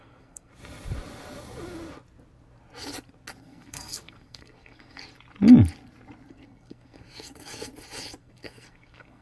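A person slurping and chewing udon noodles in several short bursts, with a brief low falling hum of approval, the loudest sound, a little before five and a half seconds in.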